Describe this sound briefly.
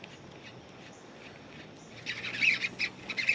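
Steady rush of river water.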